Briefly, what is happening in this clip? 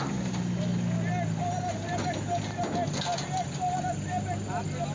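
Men's voices talking over the steady running of a vehicle engine.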